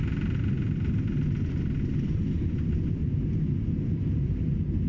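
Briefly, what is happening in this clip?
Jet airliner's engines at takeoff thrust, heard inside the cabin: a loud, steady low rumble through the takeoff roll and lift-off.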